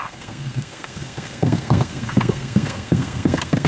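Light plastic taps and clicks of a toy unicorn and carriage being set down and moved by hand on a tabletop. The run of faint taps, about four a second, starts about one and a half seconds in.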